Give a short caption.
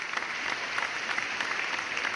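Audience applause.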